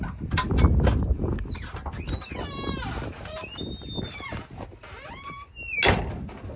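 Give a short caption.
Metal cab door and window of a JCB 3DX backhoe loader being opened and shut: scattered clanks and knocks, a few heavy thuds, and several short high squeaks of hinges and sliding frames.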